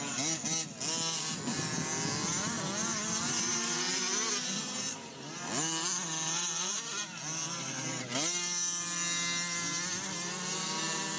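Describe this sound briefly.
Small two-stroke petrol engines of several 1/5-scale RC off-road cars revving up and down as they race, with overlapping engine notes rising and falling over each other.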